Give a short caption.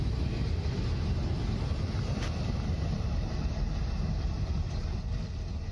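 Freight train of open steel coal wagons running past close by at speed.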